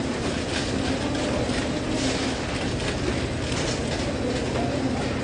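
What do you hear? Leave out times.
Shopping cart being pushed across a glossy tiled floor, its wheels rolling and rattling steadily.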